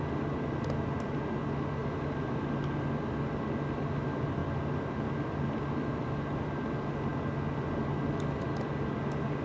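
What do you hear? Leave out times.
Steady whir of fans and machine hum with a few light clicks.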